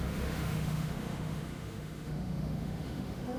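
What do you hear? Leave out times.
Road traffic going by, vehicles passing in loud swells with a low rumble, and people's voices now and then.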